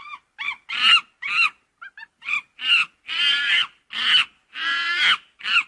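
Long-tailed macaque calling: a rapid run of short, high, pitched calls, some longer and wavering, thinning to a few short, fainter calls near the end.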